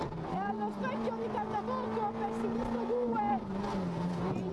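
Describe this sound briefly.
In-car sound of a Peugeot 106 rally car's four-cylinder engine driven hard on a special stage. The revs rise and fall with the corners.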